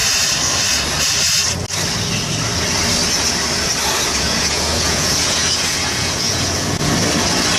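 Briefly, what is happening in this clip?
Pressure washer running: its pump motor drones steadily under the hiss of the high-pressure water jet.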